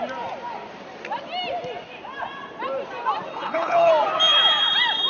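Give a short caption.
Voices talking and calling out on and around a football pitch during a match.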